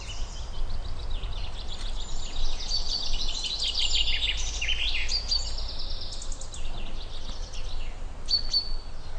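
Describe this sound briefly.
Wild birds singing in repeated trilling phrases, several songs coming and going, over a low steady rumble.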